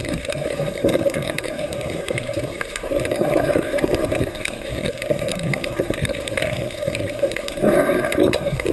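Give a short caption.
Muffled sound of sea water moving under the surface, with surface waves washing overhead and louder gurgling surges a few times.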